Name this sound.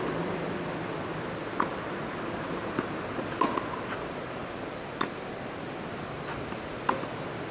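tennis ball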